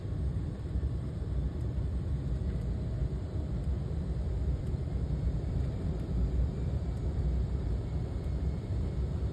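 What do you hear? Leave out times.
Steady cabin noise inside an airliner descending on approach: an unbroken deep rush of jet engines and airflow heard from a window seat.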